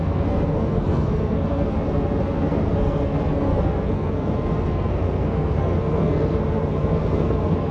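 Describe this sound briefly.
The Cummins L9 diesel engine and drivetrain of a New Flyer XD40 transit bus running steadily as the bus drives, heard from inside the passenger cabin.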